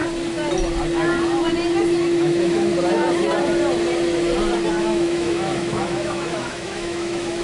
Socorro, Santander, Plaza de Mercado
frutas, verduras, jugos